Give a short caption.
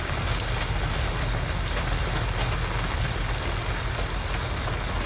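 Steady rain falling on wet pavement and an umbrella canopy, with scattered sharper ticks of individual drops.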